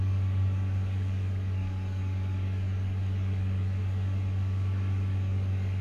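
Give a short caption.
Toyota Corolla 1.8 L four-cylinder (1ZZ-FE) engine idling rough with a low, uneven rumble; it is misfiring on all four cylinders.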